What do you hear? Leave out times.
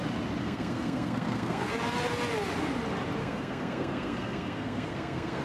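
A column of motorcycles riding past one after another, sport bikes and cruisers overlapping. Their engines rev and their notes rise and fall as each bike goes by.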